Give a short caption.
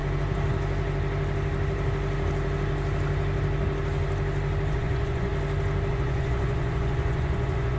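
Boat's engine running steadily underway, a constant drone that holds one pitch throughout. The engine is new and is kept at moderate revs, about 2300–2400 rpm, to go easy on it.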